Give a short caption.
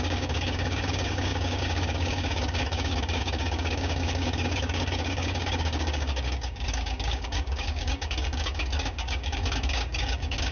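Mega truck's engine running with a deep, loud rumble, heard from beneath the truck.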